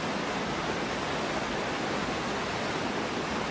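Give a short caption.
Waterfall pouring into a rocky pool.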